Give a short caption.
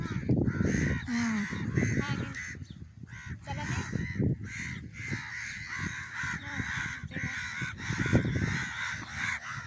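A large flock of crows calling over one another in a continuous noisy commotion as they circle overhead.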